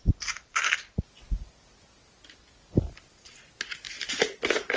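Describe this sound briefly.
Small plastic containers and a plastic egg clicking and tapping as they are opened and handled over a tray of glitter-topped slime, with two longer stretches of crunchy rustling.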